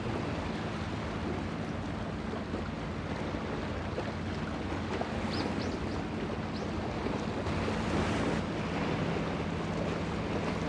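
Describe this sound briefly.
Steady wash of sea water with wind on the microphone, over a low steady hum.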